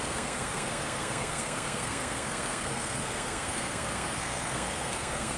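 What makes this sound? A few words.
hiss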